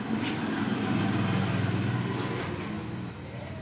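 A low rumble of background noise that swells about a second in and eases off toward the end.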